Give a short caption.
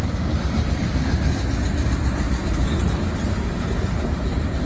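Freight train's tank cars, covered hoppers and flatcars rolling past at speed: a steady, loud rumble of steel wheels on the rails, with light clicking over the rail joints.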